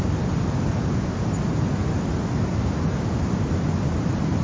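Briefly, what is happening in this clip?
Steady soft white noise: an even, deep rush with most of its weight in the low range and little hiss up top, without any tone, pulse or change.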